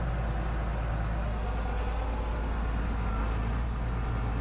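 John Deere 8520 tractor's diesel engine running steadily, a constant low hum, while its hydraulics slowly unfold the Swifter cultivator.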